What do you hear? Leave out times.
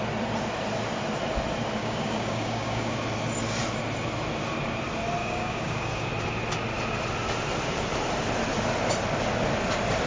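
SEPTA Silverliner V electric multiple-unit train pulling out and accelerating: a whine rising in pitch as it picks up speed, with wheels clicking over the rail joints.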